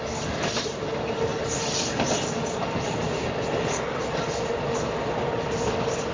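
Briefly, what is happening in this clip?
A Budapest HÉV MXA electric suburban train running on its track.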